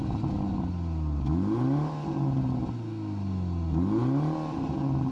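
BMW 330i's 2.0-litre turbocharged four-cylinder revved three times through its twin exhaust tips, each rev rising quickly and falling back slowly toward idle.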